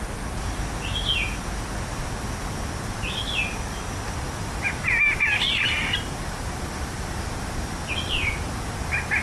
Roche Merveilleuse, Réunion - Merle de lîle de la Réunion.
Merle de la Réunion.
Les piafs de l'île de la Réunion ont eu un heureux événement, d'un coup les humains se sont arrêté d'envahir la forêt avec des marmailles hurlants, on arrêté de se promener en ULM et en hélico, depuis le 19 mars 2020 c'est calme même quand il fait beau, et depuis des années on n'avait pas pu faire l'expérience du beau temps, ciel bleu + soleil en même temps que les chants d'oiseaux. Mais les oiseaux ne sont pas si actifs que cela, ils n'ont pas encore repris l'habitude d'exploiter cette partie de la journée pour leur communications longue distance.